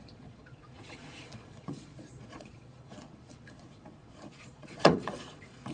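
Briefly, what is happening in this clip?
Scattered clicks, knocks and scrapes of a screwdriver working the hose clamps loose on the heater-core hoses at the firewall.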